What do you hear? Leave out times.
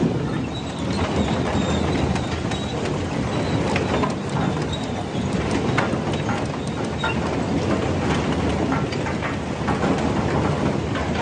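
Potato sorting machinery running: potatoes tumbling and clattering over a roller sorting table and sieve conveyor, with a steady mechanical rattle and rumble.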